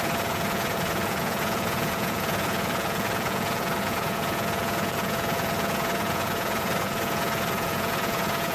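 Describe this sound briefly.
Helicopter in flight, heard from inside its cabin with the door open: a steady loud rush of turbine and rotor with a constant high whine.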